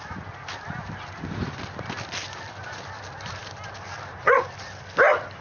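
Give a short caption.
Geese honking: a steady background of honking runs throughout.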